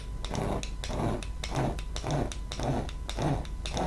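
A small red hand tool rubbed back and forth over a diamond painting canvas, scraping at the canvas's double-sided adhesive, in regular strokes about two a second.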